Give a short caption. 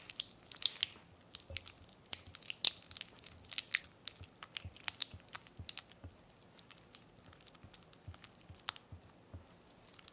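Silicone spatula creaming softened butter in a glass bowl.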